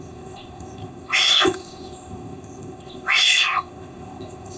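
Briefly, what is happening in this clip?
A kitten meowing over and over.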